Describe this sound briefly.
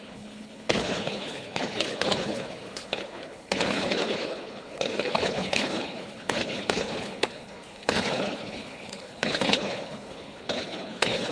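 Aerial fireworks display.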